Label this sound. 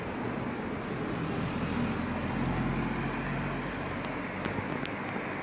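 traffic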